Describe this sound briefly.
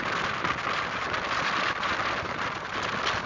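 Express train's passenger coaches running at high speed, heard from an open coach door: a steady rush of wheels on rail and wind, with many brief rattles and clatters through it.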